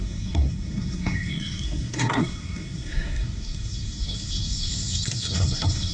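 Lakeside outdoor ambience: a steady high insect drone with a few brief bird chirps, small clicks from handling a fish and hook, and one short louder noise about one and a half seconds in.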